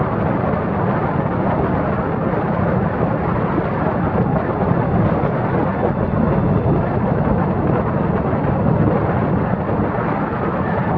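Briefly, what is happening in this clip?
Steady rush of wind buffeting the microphone over the road and motor noise of a small open vehicle riding along a highway, with a low hum underneath.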